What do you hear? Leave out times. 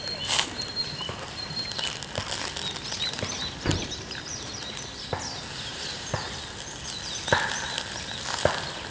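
Birds singing high, repeated trills over outdoor background noise, with scattered sharp little clicks.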